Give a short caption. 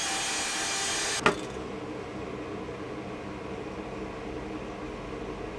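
Evolution Rage 5-S table saw cutting plywood sheet along the fence.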